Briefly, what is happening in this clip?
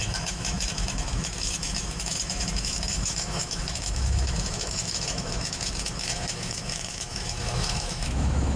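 Electric arc welding a steel flange onto a pipe elbow: the arc crackles steadily with dense rapid clicks.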